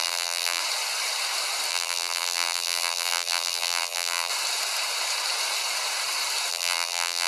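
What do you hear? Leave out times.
Heavy rain falling steadily: a dense, even hiss that holds at one level throughout.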